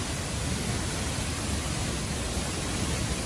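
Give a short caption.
Tall waterfall pouring into its plunge pool: a steady, dense rush of falling water.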